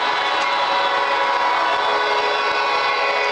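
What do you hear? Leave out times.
A model diesel passenger locomotive's onboard sound system, on an MTH Premier O-gauge layout, sounding its air horn in long held chords over the engine sound.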